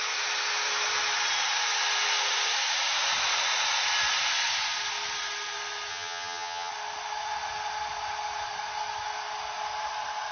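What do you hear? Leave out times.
Electric plunge router switched on.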